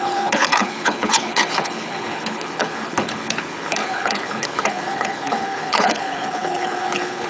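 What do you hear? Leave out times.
Irregular light metal clicks and short scrapes as a screwdriver works the screws of a Juki DDL-5550 needle plate, with the plate handled as it is taken off. The machine itself is not running.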